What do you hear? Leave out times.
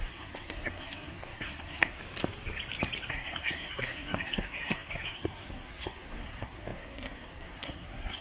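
Footsteps on a walking path, a sharp click at each step, with small birds chirping in short bursts.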